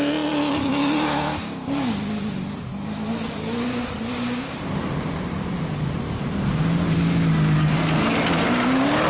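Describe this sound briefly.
V8 Holden Commodore rally car at full throttle on a gravel stage, the engine note climbing and dropping again and again through the gears, with the tyres sliding on loose gravel. Several separate passes.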